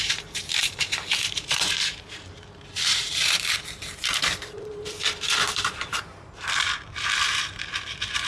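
A paper seed packet being opened and handled: crinkling and rustling in a series of short bursts, with a few sharp clicks.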